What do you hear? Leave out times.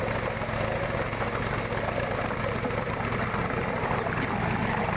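Small engine of a wooden river boat (pompong) running steadily as it drives the boat along the river.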